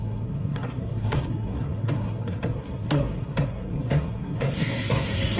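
Metal spoon stirring a bucket of thick garlic mayonnaise, knocking and scraping against the plastic bucket at irregular intervals, over a steady low hum. A steady hiss comes in about five seconds in.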